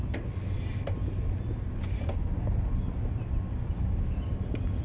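Wind rumble on the microphone and tyre noise from a bicycle rolling on pavement, with a few sharp clicks and rattles about half a second, one second and two seconds in.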